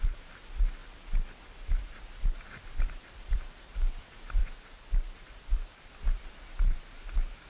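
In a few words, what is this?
footsteps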